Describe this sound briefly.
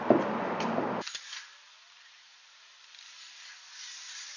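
Hand screwdriver turning screws into a plastic tail-light housing.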